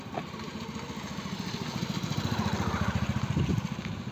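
Motorcycle engine passing close by, its exhaust pulsing fast and low, growing louder to a peak about three seconds in and then fading.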